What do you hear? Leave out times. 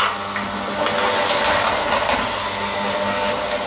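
Electric hand mixer running steadily, its beaters working a thick mixture in a stainless steel bowl.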